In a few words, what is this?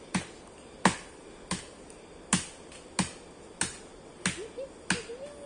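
knocking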